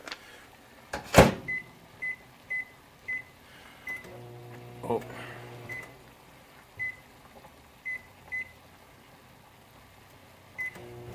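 Over-the-range microwave oven being shut and set for its 90-second rice cook: a sharp click of the door closing about one and a half seconds in, then a string of short, high keypad beeps spread through the rest of the time. A brief low hum of the oven running comes around the middle.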